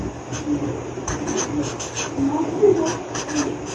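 Felt-tip marker writing on lined notebook paper: a series of short, irregular scratching strokes of the tip across the page.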